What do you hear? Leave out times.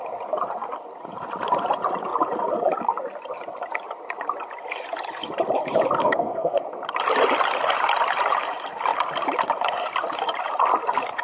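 Scuba exhaust bubbles rushing and crackling past the underwater camera housing.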